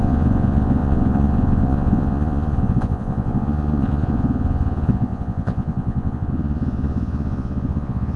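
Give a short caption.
Honda CB500X's parallel-twin engine running at steady road speed.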